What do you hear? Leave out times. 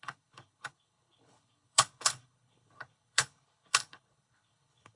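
Scattered clicks and knocks of plastic and metal parts of a DeWalt DWE7485 compact table saw being handled: the rip fence with its lock lever, the stand and the mitre gauge being put in its storage spot.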